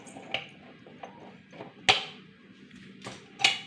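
Small clicks and taps of a plastic cable tie being cut and pulled off a gas stove's brass burner, with two sharper clicks about two and three and a half seconds in.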